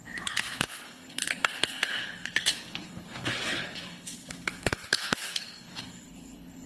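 Irregular sharp plastic cracks and crunching of a plastic ballpoint pen being bitten and chewed, in a few short bouts.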